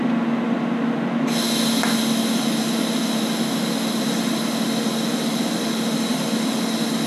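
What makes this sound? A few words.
welder fan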